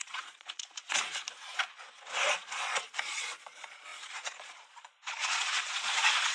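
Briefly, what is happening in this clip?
Hands opening a taped cardboard shipping box: irregular scraping, tearing and crackling of cardboard and packing tape with sharp clicks.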